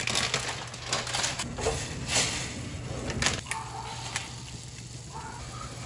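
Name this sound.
plastic wrapper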